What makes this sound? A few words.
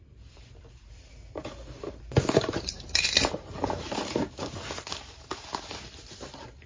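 packaging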